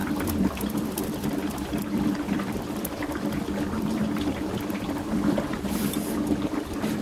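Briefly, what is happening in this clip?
Gas brazing torch flame burning steadily on steel square tubing, a steady rushing hiss with a low hum under it, heating the joint for brazing. A few faint clicks now and then.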